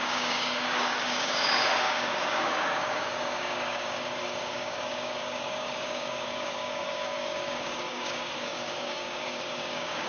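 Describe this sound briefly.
Paper egg tray production line running.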